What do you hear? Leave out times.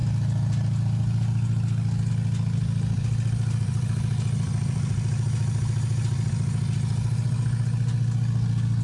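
Honda K-series inline-four, swapped into a Civic hatchback, idling steadily on a basic starter tune.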